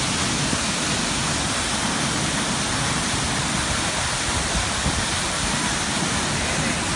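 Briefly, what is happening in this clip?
Steady rush of a waterfall, water pouring down a rock face into a rocky pool.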